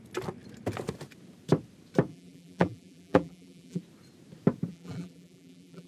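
Kitchen cleaver chopping on a wooden cutting board: about ten separate sharp knocks, roughly two a second with slightly uneven spacing.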